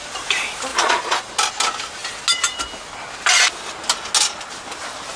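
Stainless steel cookware, cups and utensils being handled on a camp table: scattered clicks and knocks, one short ringing metal clink, and a brief louder rattle a little past the middle.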